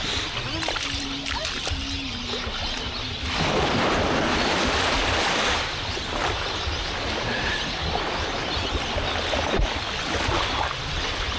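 Small waves washing onto the shore, swelling once about three and a half seconds in, over a steady low wind rumble on the microphone, with a single sharp thump about nine and a half seconds in.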